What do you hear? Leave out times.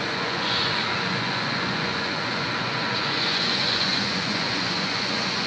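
Freight train of hopper wagons rolling past: a steady rumble of wheels on rail with clacking over the rail joints and a high wheel squeal.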